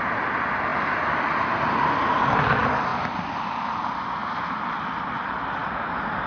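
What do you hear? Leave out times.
Jet airliner flying past on its landing approach.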